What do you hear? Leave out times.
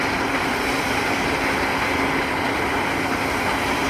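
New Holland combine harvester running while cutting oilseed rape: a steady machine drone with a constant hum through it, growing slowly louder as the combine comes closer.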